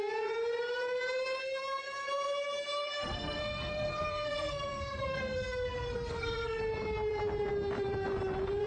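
Warning siren wailing, its pitch slowly rising, then falling for several seconds, then rising again. The low rush of floodwater comes in about a third of the way through.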